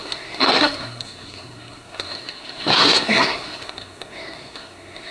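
Scuffs and scrapes of a person clambering down over wet cave rock: a short scrape about half a second in and a longer one around two and a half seconds in, with faint taps between.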